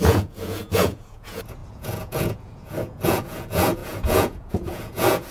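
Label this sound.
hand saw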